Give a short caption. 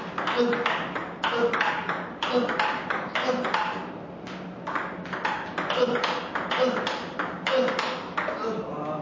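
Table tennis balls being hit by paddles and bouncing on the table in a multiball drill.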